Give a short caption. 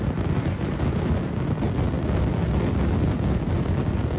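Kerala temple fireworks (vedikkettu) going off in a rapid, continuous barrage of loud bangs.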